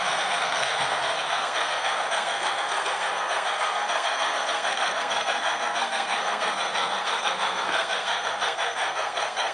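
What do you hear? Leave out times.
An H0 model train running along the layout with a camera car on board: a steady whirr of motor and wheels with fast, even rail clicks.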